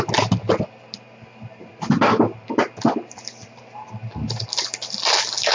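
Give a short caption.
Plastic shrink-wrap crinkling as a card box is unwrapped.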